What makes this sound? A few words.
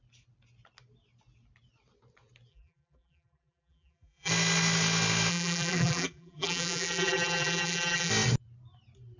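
electric drill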